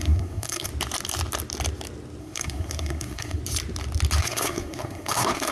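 A trading-card pack wrapper being torn open and crinkled, in several short rips and rustles, the loudest about four and a half and five and a half seconds in.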